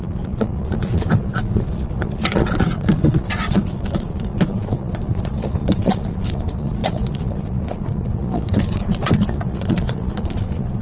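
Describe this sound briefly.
Light plastic clicks, taps and rattles, scattered and irregular, from handling the parts of a plastic portable blender bottle and fitting its carrying strap, over a steady low hum.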